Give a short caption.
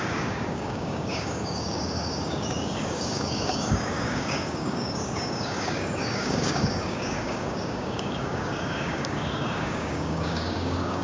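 Woodland birdsong.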